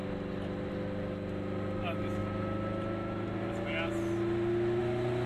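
Goggomobil's small two-stroke twin engine heard from inside the cabin, pulling steadily as the car gathers speed, its pitch rising slowly throughout.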